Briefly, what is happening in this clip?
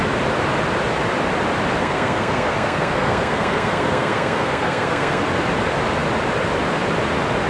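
Water pouring steadily over the stepped stone sills and gates of the old Erie Canal locks: a constant, even rushing with no pauses.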